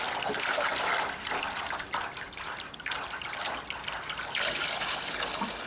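Water poured from a can splashing into the metal water tray of a wet stone saw, topping it up so the cooling-water pump sits fully under water. The pouring stops just before the end.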